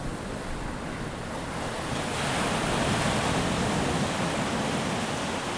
Plage du Pont, Saint-Malo, France - pont's beach
Field recording of the waves on the rocks taken with H4n in stereo mode.
Taken from the rocks, close to the sea.
Nice weather, no wind.
Seagulls.
23 December 2016, 09:22